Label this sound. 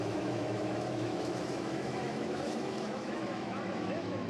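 race car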